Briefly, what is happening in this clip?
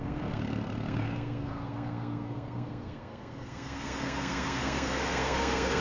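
Quad bike engine running hard as it speeds along a dirt track, its note rising and pulsing.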